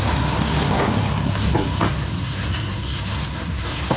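Eating sounds at a table: a few sharp clinks of chopsticks and spoons against ceramic bowls, about two seconds in and again near the end, over a steady low hum.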